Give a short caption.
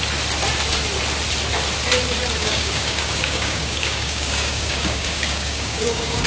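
Heavy hailstorm: hailstones pelting down in a dense, steady hiss, peppered with many sharp ticks as the stones strike the ground and surfaces.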